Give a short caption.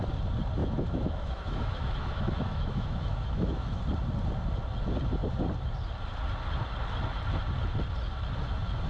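Steady wind rumble on the microphone with the tyre and road noise of a road bike riding along, broken by a few short clicks.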